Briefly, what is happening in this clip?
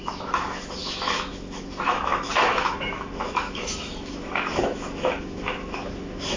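Plastic Nina Ottosson puzzle feeder being worked by a dog's nose and paws.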